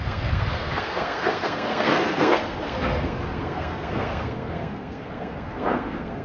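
Kawasaki T-4 jet trainer flying past, the noise of its twin turbofan engines rising to loudest one and a half to two and a half seconds in, easing off, then swelling briefly again about five and a half seconds in.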